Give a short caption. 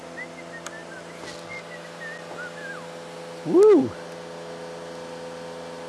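A steady electrical hum with several pitches, over which a man whistles soft short snatches of a tune as he works.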